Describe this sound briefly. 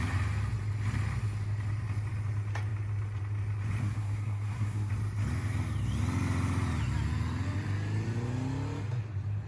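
1979 Suzuki GS750's air-cooled inline-four running through its original exhaust.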